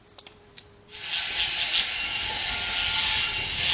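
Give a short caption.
Masking tape being torn and pressed around a small brass lighter part, a scattering of crackles and clicks.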